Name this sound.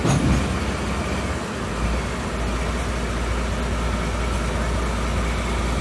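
diesel locomotive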